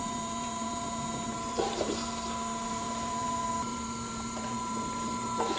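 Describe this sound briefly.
Mark 1848 hydraulic surface grinder running, its hydraulic system humming steadily as the table traverses back and forth.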